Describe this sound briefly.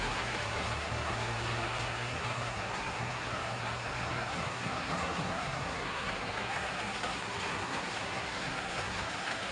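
A 00 gauge model steam locomotive and its goods wagons running on the track, a steady rattling rush of wheels and motor.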